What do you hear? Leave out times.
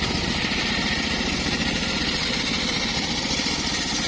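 Homemade engine-driven circular sawmill running steadily, its large blade ripping a log lengthwise into boards.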